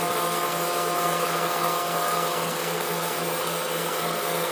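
Aerosol can of engine enamel primer spraying in one long continuous pass: a steady hiss.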